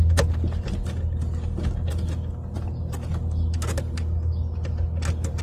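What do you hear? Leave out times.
A small hand screwdriver tightens screws into the plastic pressure-switch housing of a Shurflo 4048 water pump, giving quiet, scattered clicks and taps.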